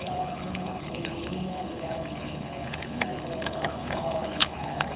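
Cats chewing and crunching cooked chicken meat and bones off a plate: small irregular clicks and crunches, with a few sharper ones later on.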